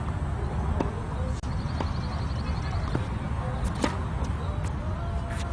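Tennis racket striking the ball on a serve: one sharp crack about three and a half seconds in, over a steady low background rumble.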